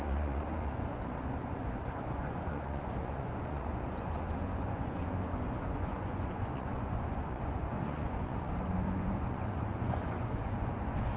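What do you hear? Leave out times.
Steady rushing of flowing river water, with a low rumble underneath.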